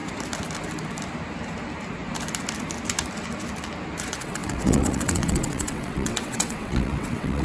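Java sparrow pecking and tugging at a folded paper crane on a wooden tabletop: a run of quick light beak clicks and paper crinkles, with a low dull thud about four and a half seconds in and another near the end.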